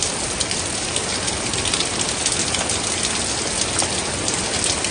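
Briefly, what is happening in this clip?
Steady rain falling, with many individual drops striking as sharp ticks.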